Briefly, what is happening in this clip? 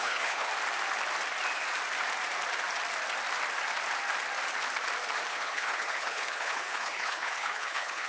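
A large audience applauding, dense and steady, slowly tapering off.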